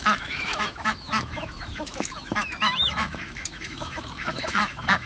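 Mixed flock of ducks, chickens and guinea fowl calling over one another in many short, overlapping cries as they crowd in for feed.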